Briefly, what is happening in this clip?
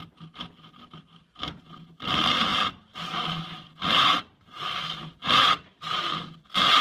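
Freshly sharpened Disston hand saw cutting a board clamped in a vise. A few light scratches start the kerf.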